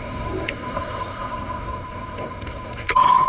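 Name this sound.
car chime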